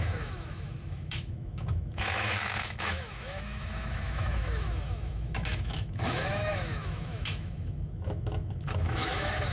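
Cordless power driver backing screws out of an Xbox Series X chassis in several short trigger pulls, its motor whine rising and falling with each run.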